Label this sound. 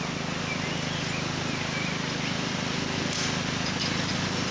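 lawn mower engine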